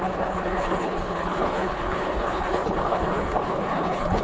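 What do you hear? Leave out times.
Electric bike riding over a dirt road: a steady electric-motor whine over tyre noise and the rattle of the bike and its cargo crate, with a few sharp knocks from bumps.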